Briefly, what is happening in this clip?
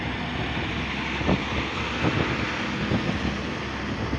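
Heavily loaded lorry driving past on the highway: its diesel engine and tyre noise swell as it goes by and ease off as it pulls away. Wind buffets the microphone in sharp thumps throughout.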